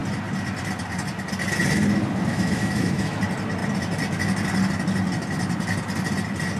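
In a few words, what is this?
car engine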